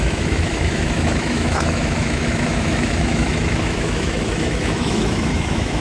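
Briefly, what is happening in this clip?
Outdoor yard ambience: wind on the microphone over a low, steady vehicle rumble, with a few short clicks.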